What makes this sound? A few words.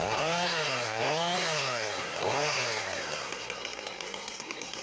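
chainsaw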